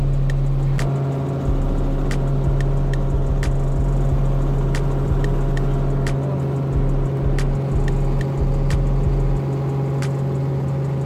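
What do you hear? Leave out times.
Cabin noise of a small helicopter in flight: a loud, steady low drone from the engine and rotor.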